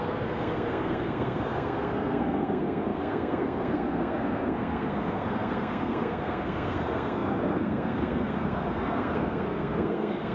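Jet engine noise from an Airbus A340-300's four CFM56 turbofans at climb power after takeoff, steady and loud.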